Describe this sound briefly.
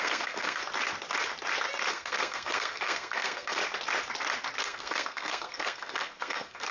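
Audience applauding with voices calling out in the crowd.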